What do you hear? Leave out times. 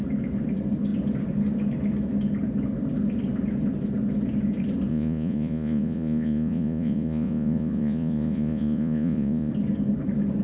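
Steady water flow through a recirculating fish-tank rack: a constant low hum with trickling and dripping water.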